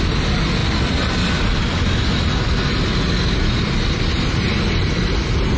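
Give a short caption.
A small boat's engine running steadily, a low continuous rumble with no breaks.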